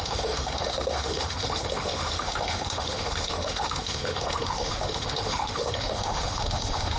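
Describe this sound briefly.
Stream water trickling and splashing steadily, full of small drips and gurgles.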